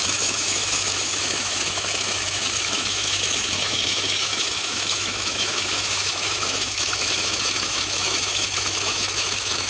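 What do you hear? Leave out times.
Water gushing steadily out of a tubewell pump's discharge pipe through a plastic bag tied over the outlet, and splashing onto the ground and into an irrigation channel. A steady low hum runs underneath.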